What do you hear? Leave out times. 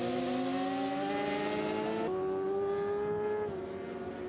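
Racing sportbike engines at high revs, pitch climbing as they accelerate and dropping as they shut off for the corners, over and over. The pitch jumps abruptly several times as the sound passes from one bike to another.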